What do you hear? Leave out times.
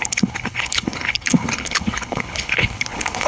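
Kitten eating chunky wet cat food from a plate: quick, irregular wet smacking and clicking chews.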